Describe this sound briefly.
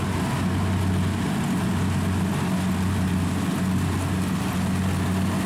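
Kubota DC-70 rice combine harvester's diesel engine running steadily under load while it cuts and threshes standing rice, a continuous low hum over the rush of the machinery.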